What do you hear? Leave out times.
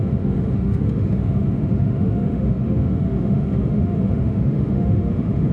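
Steady cabin noise inside an Embraer E175 in its climb after takeoff: the low rumble of its twin GE CF34 turbofans and airflow, with a faint steady whine.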